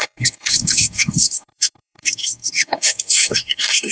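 Hockey trading cards being slid and flicked through by hand: faint, scattered short rustles and ticks of card stock.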